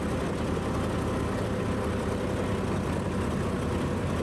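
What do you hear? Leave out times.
Panzer IV Ausf. H tank engine idling steadily.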